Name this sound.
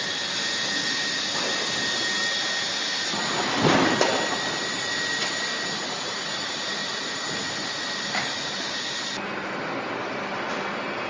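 factory machinery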